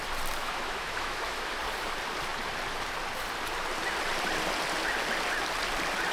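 Creek water running steadily over rocks, with a low rumble in the first second and faint bird chirps in the middle.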